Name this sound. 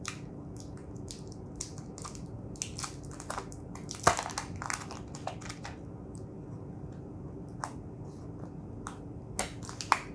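plastic film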